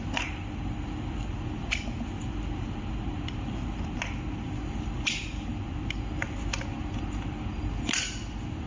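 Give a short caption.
A screwdriver levering a scooter tyre straight on its wheel hub, giving about eight sharp, irregular clicks and snaps from metal against the tyre and hub. A steady low hum runs underneath.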